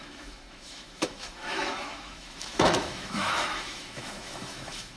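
Soft rustling and a couple of light knocks as someone sits down on a sofa. The sharpest knock comes about three seconds in.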